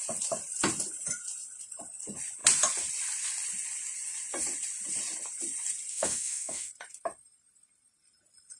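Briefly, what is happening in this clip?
Beaten egg and bread frying in butter in a nonstick pan, sizzling steadily under the scrape of a wooden spatula.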